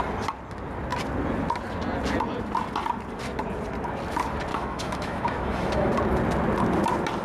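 A rubber handball rally: sharp smacks of palms hitting the big blue ball, the ball striking the wall and bouncing on the court. The hits come irregularly, sometimes two or three in quick succession.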